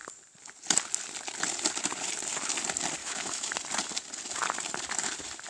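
Steady crunching of footsteps on a gravel path, starting about half a second in.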